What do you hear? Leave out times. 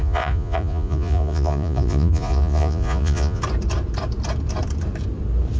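Small irregular clicks and ticks of a precision screwdriver backing pentalobe screws out of a MacBook Pro's aluminium bottom cover, with the screws being set down on the desk.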